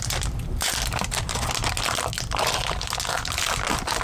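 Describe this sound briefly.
A trading-card pack's wrapper being torn open and crinkled by hand.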